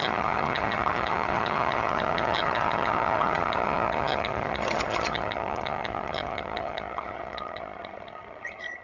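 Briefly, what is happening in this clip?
Smartphone touchscreen taps, a scatter of light ticks, over a steady hiss.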